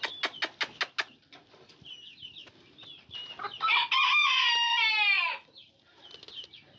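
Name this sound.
rooster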